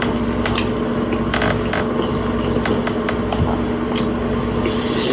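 A man chewing a mouthful of chicken-breast and mashed-potato sandwich on a soft bun: small scattered wet mouth clicks, with one brief louder noise about five seconds in.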